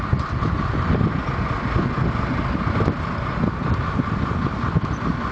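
Fishing boat's engine running steadily, with wind buffeting the microphone in an uneven low rumble.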